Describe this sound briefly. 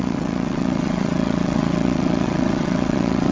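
Small engine on a Poulan Pro walk-behind cultivator being pull-started: about five short pulls.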